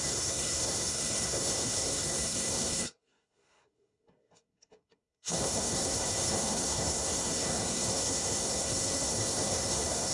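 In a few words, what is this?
drill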